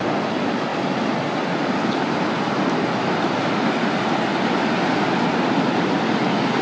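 Steady rush of breaking ocean surf, starting abruptly after a momentary dropout near the start.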